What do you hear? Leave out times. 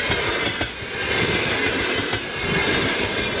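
Passenger coaches of a locomotive-hauled train rolling past close by at speed. The wheels clack over the rail joints in a steady repeating rhythm.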